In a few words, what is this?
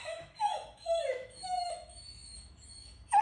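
dog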